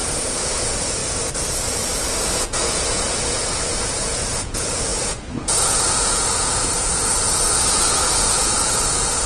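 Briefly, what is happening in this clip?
Airbrush spraying paint.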